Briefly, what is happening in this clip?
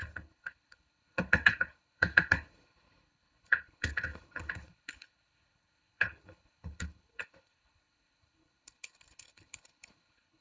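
Small metallic clicks and rattles from a disassembled ASSA Guideline lock cylinder and its parts being handled, coming in short irregular clusters with brief pauses between.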